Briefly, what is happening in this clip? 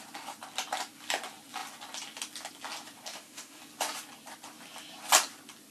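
Minecraft blind-box packaging being opened by hand: the small cardboard box and the wrapper inside are handled, torn and crinkled in scattered clicks and rustles.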